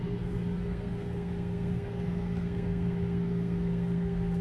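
Airbus A319's IAE V2500 jet engines running while the airliner taxis, heard from inside the cabin: a steady low drone with a hum in it, growing slightly louder about two seconds in.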